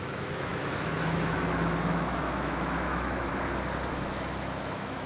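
Mercedes-Benz articulated lorry with a bulk tipper trailer driving past close by, its diesel engine and tyres building to a peak about a second in, then fading slowly as it moves away.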